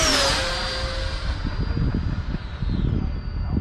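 Freewing L-39 radio-controlled electric ducted-fan jet flying past: a high fan whine that drops in pitch as it goes by, then carries on fainter and steadier. The pilot thinks the fan sounds out of balance.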